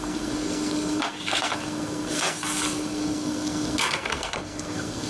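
Cooking utensils clinking and scraping against pans and dishes: several sharp clicks and a few short scrapes, over a steady low hum.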